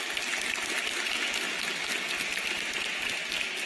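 Audience applauding steadily, a dense patter of clapping hands in a large hall.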